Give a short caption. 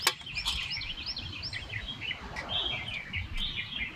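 Several birds chirping and calling.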